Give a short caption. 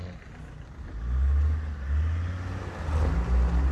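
Off-road 4x4 engine running and revving.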